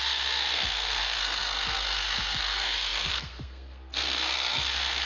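Air ratchet running down the 13 mm bolt that holds the fuel pump lifter in a GM Gen V LT V8 block's lifter valley, a loud air hiss in two runs with a short break a little past halfway.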